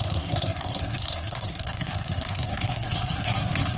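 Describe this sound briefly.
A hot rod's engine running with a deep, loud exhaust rumble.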